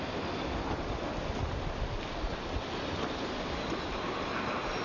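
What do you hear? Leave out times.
Berner Oberland-Bahn electric train pulling in alongside the platform and rolling past close by: a steady rumble of wheels on the rails.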